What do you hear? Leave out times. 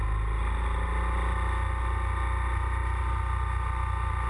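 BMW GS boxer-twin motorcycle riding along winding road, engine pitch slowly rising and falling with the throttle through the turns, over a steady low wind rumble on the bike-mounted camera.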